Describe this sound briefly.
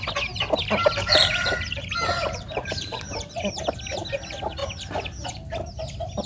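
Free-range chickens feeding: chicks peeping and hens clucking throughout.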